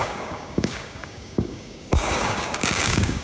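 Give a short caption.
Consumer aerial fireworks bursting overhead: several sharp booms at uneven intervals.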